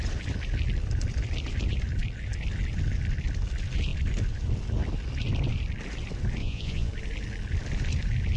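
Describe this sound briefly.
Wind buffeting an action camera's microphone on a mountain bike riding downhill over a dirt and gravel trail, with tyre noise and many small knocks and rattles from the bike over bumps.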